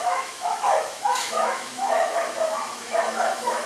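A fluffy shelter dog whining in a string of short high-pitched whimpers while it nuzzles a person's face.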